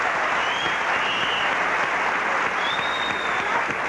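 Audience applauding: dense, steady clapping from a large crowd.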